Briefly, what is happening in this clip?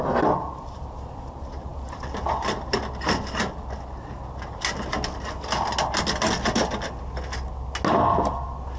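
Hand tools and a hammer knocking and prying the lamp sockets off a fluorescent light fixture's sheet-metal housing: irregular runs of sharp knocks and cracks, with short pauses between the bouts.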